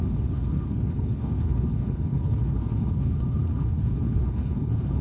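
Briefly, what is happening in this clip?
Steady cabin noise of a turboprop airliner's engines and propellers: a loud low drone with two faint steady tones above it.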